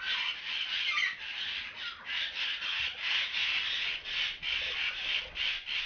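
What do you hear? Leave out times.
Budgerigar chattering: a steady stream of fast, scratchy twittering and clicks.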